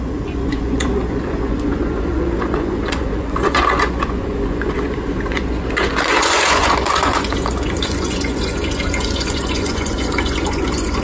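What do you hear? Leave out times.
Countertop ice maker running with a steady hum as it harvests a batch.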